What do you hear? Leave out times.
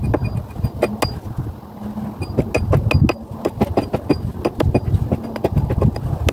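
Hatchet blows on wood at a chopping block.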